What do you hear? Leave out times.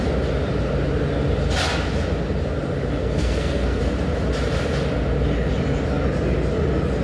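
Industrial annealing furnace running mid-burn.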